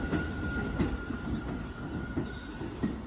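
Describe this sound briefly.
R179 subway train pulling out and accelerating away.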